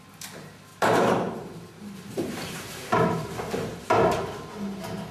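Things being knocked and set down on a wooden table: three sharp knocks, the first and loudest about half a second in, then two more about two and three seconds later, each followed by a short ringing.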